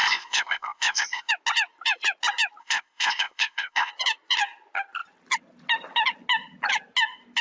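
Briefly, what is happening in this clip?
A flock of Eurasian coots calling.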